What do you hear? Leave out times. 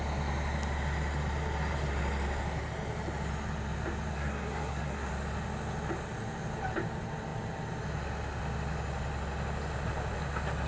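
Hyundai wheeled excavator's diesel engine running steadily as it digs, with a few sharp knocks and scrapes from the bucket working stony soil.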